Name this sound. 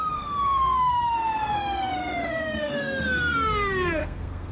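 police siren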